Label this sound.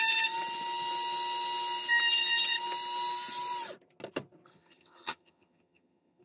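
rotary tool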